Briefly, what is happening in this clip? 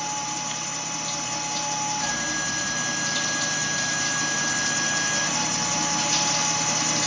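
CNC mill cutting a steel Glock 35 slide under coolant, with a steady spindle whine and a few held tones.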